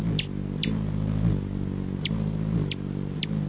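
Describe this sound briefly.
Hummingbird wings humming as the birds hover at a feeder close to the microphone.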